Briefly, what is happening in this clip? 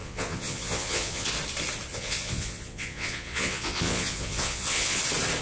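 Clear plastic wrapping film crinkling and rustling in irregular bursts as it is cut and pulled off a rolled mattress.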